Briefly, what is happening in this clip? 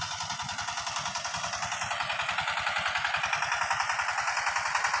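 Two-wheel power tiller's single-cylinder diesel engine running with a rapid, even knocking beat as it hauls a trolley loaded with sacks.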